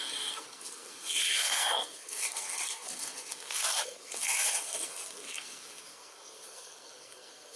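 Leaves and branches rustling in a few short bursts as macaques shift about in a tree, with a brief high, steady tone heard twice in the first two seconds. It grows quiet after about five seconds.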